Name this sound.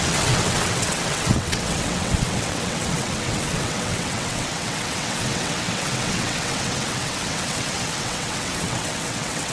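rain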